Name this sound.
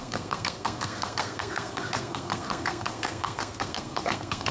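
horse hooves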